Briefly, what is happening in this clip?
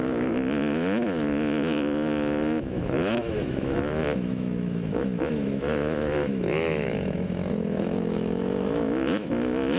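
Dirt bike engine ridden hard on a dirt track, revving up and dropping back through the gears so that its pitch climbs and falls over and over, heard from the rider's helmet camera.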